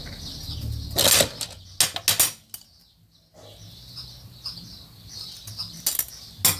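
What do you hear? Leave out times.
A few sharp clicks and taps of small crafting things being picked up and set down on a table top.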